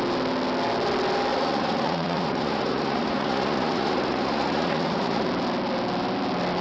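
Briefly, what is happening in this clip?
Boat engine running steadily under way, its drone wavering slightly in pitch.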